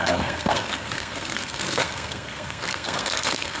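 Clear plastic bags crinkling and caramel popcorn rustling as it is scooped by hand and poured into the bags, with irregular crackles and small clicks.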